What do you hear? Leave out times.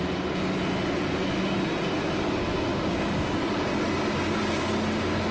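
Boeing 747-400's jet engines running during engine start.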